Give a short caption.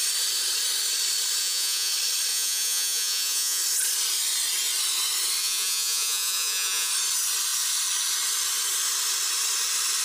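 Brazing torch flame hissing steadily as it heats a copper line joint on an A-coil for silver soldering.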